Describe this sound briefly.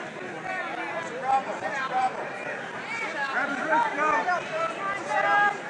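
Many people talking and calling out at once in a large hall, a continuous babble of overlapping voices with no single clear speaker.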